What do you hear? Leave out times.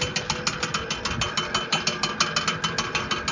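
Homemade electric-motor pulley rig running: the motor hums steadily while the belt-and-pulley drive clicks in a rapid, even rhythm.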